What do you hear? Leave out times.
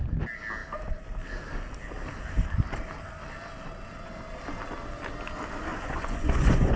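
YT Tues downhill mountain bike rolling off onto a steep slope of loose dirt and rock. Scattered clicks and knocks while it is barely moving.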